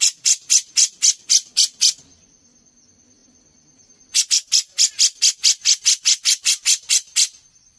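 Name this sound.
bulbul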